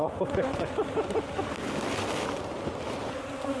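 Honey bees buzzing close around the microphone, several passing right by it so that the buzz wavers up and down in pitch, with a few sharp clicks. They are agitated, defensive bees from a cranky hive.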